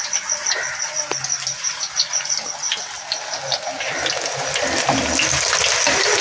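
Pakora batter fritters sizzling and crackling as they deep-fry in hot ghee, the sizzle growing louder about five seconds in.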